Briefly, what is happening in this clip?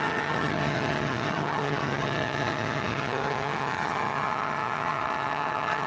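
Onboard recording of a Ferrari 3-litre V12 Formula One engine at racing speed. The revs climb steadily in each gear and fall sharply at every gear change.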